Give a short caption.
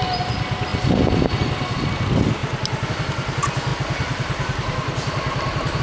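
Motorbike engine running steadily as it rides along, with a fast, even low throb.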